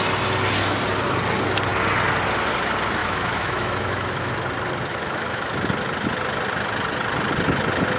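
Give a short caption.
A motor vehicle engine running steadily, a low hum under continuous outdoor noise.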